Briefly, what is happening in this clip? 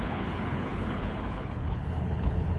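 Class 37 diesel locomotives approaching, their English Electric V12 engines a low rumble that grows steadily louder.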